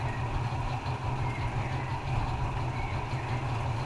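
Steady low hum with a faint hiss, unchanging throughout.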